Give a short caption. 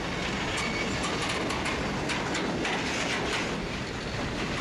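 Freight train of flat wagons loaded with shipping containers rolling past: a steady rumble of steel wheels on rail with repeated clicking as the wheels cross rail joints.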